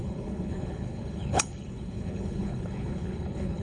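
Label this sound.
golf club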